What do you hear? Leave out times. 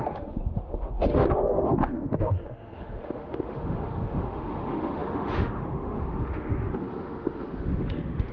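Sea water surging and washing around a person on a rock reef.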